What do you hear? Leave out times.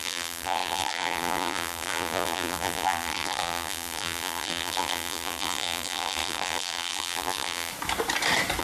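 Trading cards being handled and sorted by hand: soft, irregular clicks and rustles of card stock sliding together, with some crinkling of packaging.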